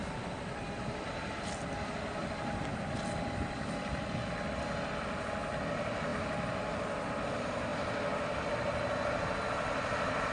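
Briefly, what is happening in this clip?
Freight train cars rolling past on the rails.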